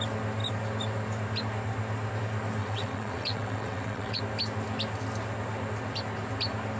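A chick peeping from inside its pipped egg: about a dozen short, high peeps, each falling in pitch, scattered irregularly over a steady low hum.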